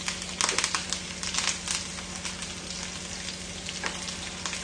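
Curry leaves, green chillies and ginger-garlic paste sizzling and crackling in hot oil in a nonstick pan while being stirred with a wooden spatula, with a flurry of pops about a second in.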